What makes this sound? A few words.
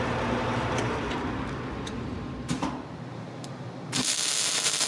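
welding arc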